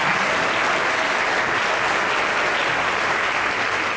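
Theatre audience applauding, a steady, dense clapping of many hands.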